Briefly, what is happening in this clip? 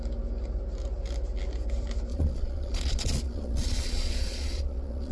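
Crocheted yarn hat being handled and rubbed by hand while its crown is sewn closed: soft rustling and scraping of yarn.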